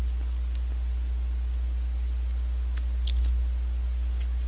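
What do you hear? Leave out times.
Small scattered clicks and crinkles of a yanggaeng's wrapper being peeled open by hand, over a steady low hum.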